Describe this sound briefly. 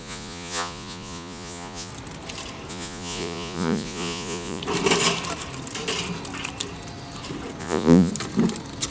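Flock of Humboldt penguins crowding and shuffling on hard ground: a busy patter of small taps and clicks, with a few short low calls scattered through.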